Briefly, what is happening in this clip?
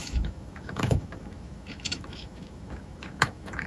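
Cat eating dry kibble from a dish, with quiet, irregular crunches and clicks as it chews.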